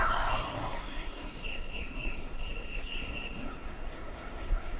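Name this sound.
wild turkey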